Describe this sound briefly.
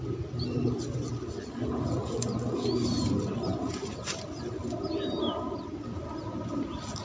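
Birds calling in a dense, ongoing chorus of low cooing notes, with a few short high chirps.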